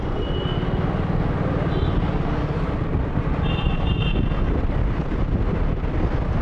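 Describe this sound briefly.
Steady engine and road rumble of a motorcycle riding in city traffic.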